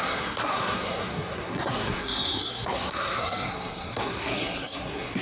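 Pickleball rally: sharp, irregular pops of paddles striking the hollow plastic ball and the ball bouncing, echoing in a large gym. Brief high sneaker squeaks on the hardwood floor come in between the hits.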